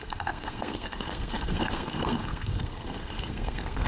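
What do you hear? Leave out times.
Enduro mountain bike descending a rocky dirt trail, heard from a camera on the rider: tyres crunching over dirt and stones, with the chain and frame rattling in many sharp clacks over rocks and roots.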